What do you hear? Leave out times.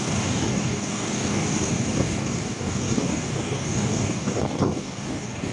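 Wind rushing in through an open window of a moving vehicle and buffeting the microphone, over the vehicle's engine and road noise.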